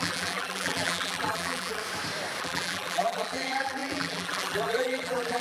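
Several electric RC sprint cars with 13.5-turn brushless motors running laps on a dirt oval, a steady whir of motors and tyres on the dirt. Indistinct voices join about halfway in.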